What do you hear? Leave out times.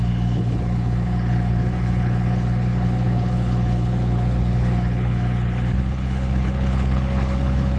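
Trotro minibus engine and road noise from inside the cabin while driving at a steady speed.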